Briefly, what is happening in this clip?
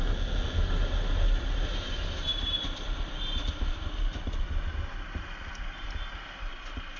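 Bajaj Pulsar RS 200 motorcycle riding along in city traffic.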